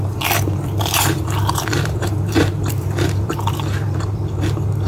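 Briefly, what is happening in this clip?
Crispy fried banana fritters being bitten and chewed: irregular crisp crunches.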